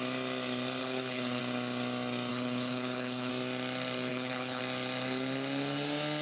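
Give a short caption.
Portable fire pump engine running at high speed, pushing water through the hoses to the nozzles.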